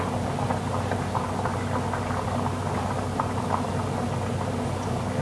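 A pot of pasta at a hard boil, bubbling with many small pops and ticks over a steady low hum. It is bubbling up a lot, a sign the heat is too high.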